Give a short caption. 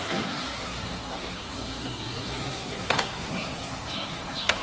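Dodge pickup truck's engine idling steadily after a pull.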